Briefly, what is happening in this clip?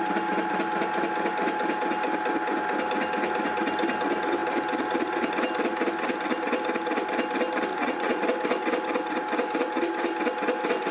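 Indexable face mill on a small milling machine cutting iron: a steady machine whine with a fast, even pulsing as the inserts bite into the workpiece.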